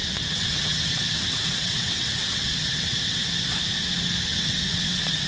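Steady chorus of insects, a continuous high drone with no breaks, over a faint low steady hum.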